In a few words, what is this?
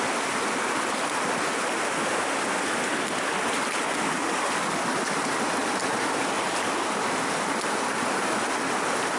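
stream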